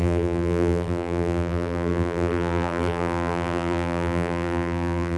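Suzuki DF2.5 four-stroke outboard motor running steadily under way on a small aluminium boat, a continuous rumble with a steady hum.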